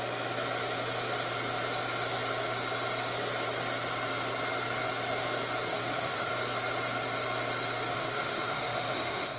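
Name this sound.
heat gun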